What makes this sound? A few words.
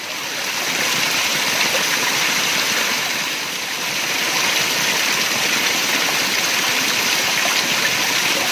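rain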